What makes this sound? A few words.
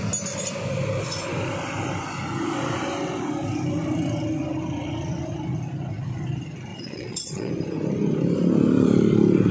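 traffic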